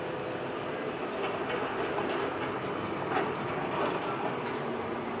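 Sumitomo SH125 hydraulic excavator's diesel engine running steadily under hydraulic load as the boom and arm move, with scraping and clanking from the work, including one sharp knock about three seconds in.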